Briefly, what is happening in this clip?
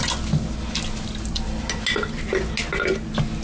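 A glass canning jar and spoons clinking, knocking and scraping against a stainless steel pot as thick sauce is scraped out of the jar, in irregular clinks and knocks over a low steady hum.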